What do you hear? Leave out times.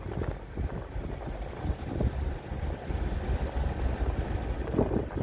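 Low, steady engine and road rumble of a Chevrolet car driving, heard from inside the cabin, with wind buffeting the microphone.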